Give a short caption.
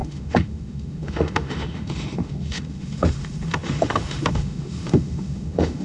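Water slapping against the hull of a small fishing boat in irregular light knocks and taps, over a low steady hum.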